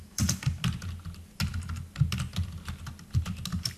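Computer keyboard typing: a run of uneven keystrokes.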